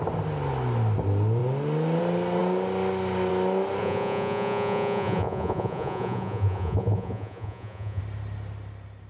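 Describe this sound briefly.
Toyota GR Supra (A90) engine through an Artisan Spirits full titanium exhaust with variable valves. The engine starts with a short, loud flare of revs and settles to a steady idle.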